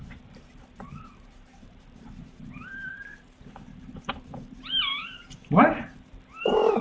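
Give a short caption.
Newborn kittens mewing.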